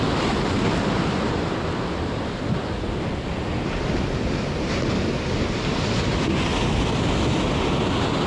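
Ocean surf washing up the shore, with wind buffeting the microphone; the wash swells louder past the middle, and a few light knocks sound over it.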